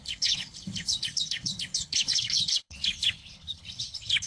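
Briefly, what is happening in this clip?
Bar-winged prinia (ciblek) singing.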